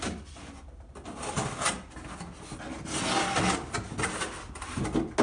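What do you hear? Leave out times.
Corrugated cardboard carton being handled and opened: irregular scraping and sliding of cardboard against cardboard as flaps are folded, with a few sharp knocks.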